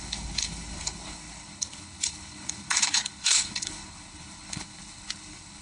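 Hard plastic toy pieces, a clear capsule and its black capsule holder, clicking and clattering as they are handled. Scattered light clicks, then a quick run of clicks a little past halfway that ends in one sharp, louder click.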